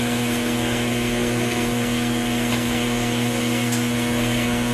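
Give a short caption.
Hamilton Beach microwave oven running mid-cycle, a steady electrical hum.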